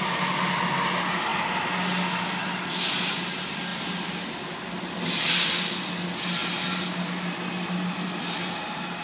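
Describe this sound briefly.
Norfolk Southern diesel freight locomotives (a GE ES40DC leading) crossing a bridge overhead: a steady engine drone builds as they approach and pass, with sharp bursts of high-pitched wheel and rail noise.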